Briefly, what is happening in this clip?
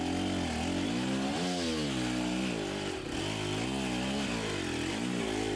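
Two-stroke enduro dirt bike engine revving up and easing off again and again as the throttle is worked over rough trail, with a few clattering knocks from the bike.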